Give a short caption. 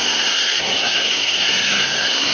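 A wind-up clockwork toy aircraft's spring motor whirring steadily as it runs across a cardboard box lid, starting after a few light clicks. The whir slowly weakens.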